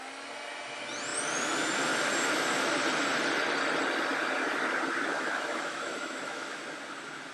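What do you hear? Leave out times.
RevAir reverse-air hair dryer's suction motor spinning up with a rising whine and running loudly and steadily as it pulls a section of hair into its wand.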